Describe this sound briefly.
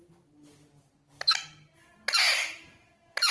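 Alexandrine parakeet giving three harsh, raspy squawks.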